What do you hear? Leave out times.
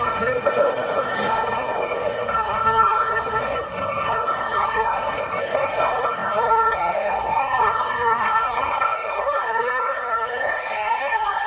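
Several police car sirens sounding at once, their pitches overlapping.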